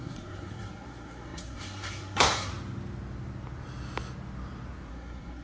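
Steady low hum of room noise picked up by a phone's microphone. About two and a half seconds in there is one short, loud burst of noise close to the microphone, and a faint click comes near four seconds.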